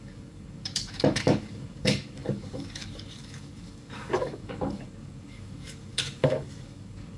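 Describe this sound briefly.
Hard 3D-printed plastic parts of a toy ping pong ball gun being handled and fitted together: irregular clicks, knocks and rattles.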